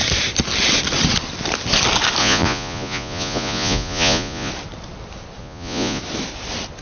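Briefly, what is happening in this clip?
Handling noise of winter fishing gear: rustling and scraping of gloves and clothing against a soft rod case, with a zipper opening and many small knocks and clicks as ice rods are taken out.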